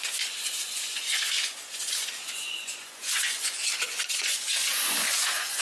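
Paper rustling and crinkling, with scattered small ticks, as a greeting card is handled and taken out of its envelope.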